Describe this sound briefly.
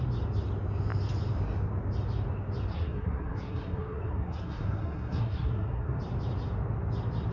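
Outdoor ambience: birds chirping over a steady low hum.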